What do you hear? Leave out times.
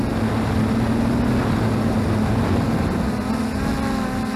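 Quadcopter's brushless motors and propellers humming steadily as heard from the onboard camera, with wind noise over the microphone.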